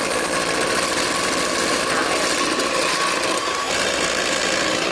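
Electric hand mixer running at high speed with a steady motor whine, its twin beaters whipping egg whites and sugar into a meringue in a plastic bowl.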